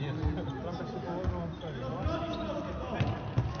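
A ball struck and bouncing several times during play, heard as short dull thuds spread through the few seconds, with players' voices in the background.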